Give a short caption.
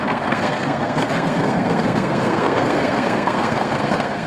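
Unpowered racing buggy's small hard wheels rolling fast over rough, cracked asphalt.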